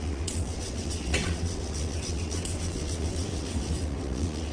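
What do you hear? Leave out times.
Hands rubbing and kneading bare skin during a foot and calf massage, over a steady low hum, with a few faint ticks.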